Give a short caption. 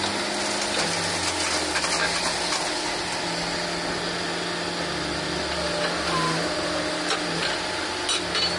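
Truck-mounted borewell drilling rig running steadily, with scattered metallic clanks.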